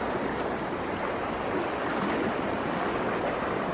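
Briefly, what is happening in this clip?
Kickapoo River floodwater rushing steadily across a paved highway.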